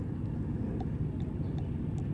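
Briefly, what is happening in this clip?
Passenger fast ferry's engines running as the boat passes, a steady low rumble.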